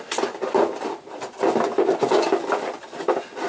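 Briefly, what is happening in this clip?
Plastic slime containers being handled and stacked on a table: a run of clattering knocks and clicks.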